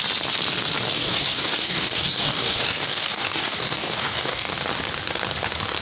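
Heavy rain falling on a wet paved street, a dense patter of drops. It softens a little past halfway.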